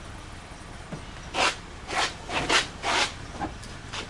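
Butcher-block wooden countertop dragged out of a car's cargo area in about four short scraping pulls, rubbing across the cargo floor, with a couple of fainter scrapes after.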